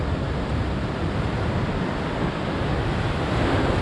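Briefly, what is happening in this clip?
Heavy ocean surf breaking on the shore.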